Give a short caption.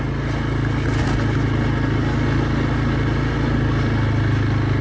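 Kymco MXU 300 ATV's single-cylinder four-stroke engine running while the quad is ridden.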